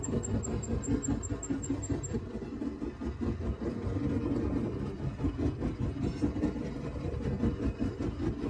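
Metal lathe running: a steady, rough mechanical drone.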